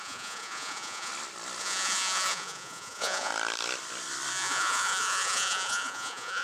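Racing quad (ATV) engines revving hard as the quads pass on a dirt track, the pitch climbing with each throttle run. The sound cuts off abruptly about two seconds in, then another engine revs up and swells loud again.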